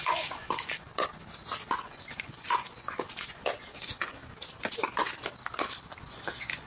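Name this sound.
pickleball paddle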